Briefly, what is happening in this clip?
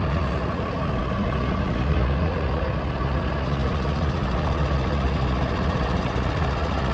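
Mercedes-Benz MBE906 6.4L inline-six turbo diesel of a Freightliner M2 semi truck running steadily.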